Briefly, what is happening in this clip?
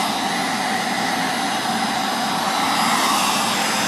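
Heat gun blowing hot air to shrink heat-shrink tubing over an LED strip's soldered wire joint, a steady rush of air with a thin whine.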